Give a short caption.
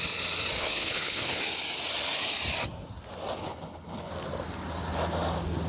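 Compressed-air spray gun with a cup, fed by an air hose, hissing as it sprays finish onto carved wood.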